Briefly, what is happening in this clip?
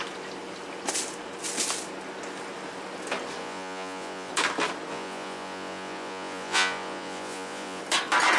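Stainless-steel box lids and trays clanking and scraping as they are handled: about six short metal knocks.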